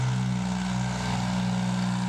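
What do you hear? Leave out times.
Sonalika DI 22 compact diesel tractor engine running steadily under load as it pulls a 7×7 disc harrow through the soil, its pitch shifting slightly now and then.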